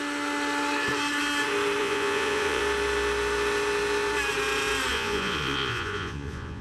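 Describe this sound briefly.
Arno kitchen blender's motor running with an empty jar on a test run after repair.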